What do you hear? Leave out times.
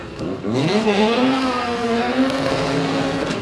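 Car engine idling low.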